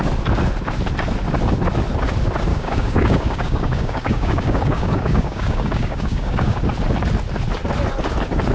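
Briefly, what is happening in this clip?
Wind buffeting the microphone of a runner's body-worn GoPro action camera, a steady low rumble, with the runner's footfalls showing through as repeated soft thuds.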